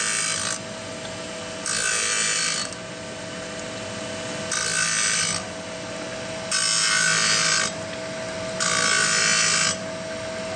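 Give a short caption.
Arterki MF127B automatic saw blade grinding machine sharpening a circular saw blade tooth by tooth.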